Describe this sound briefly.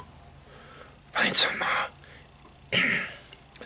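A man whispering close to the microphone in short phrases with pauses between them.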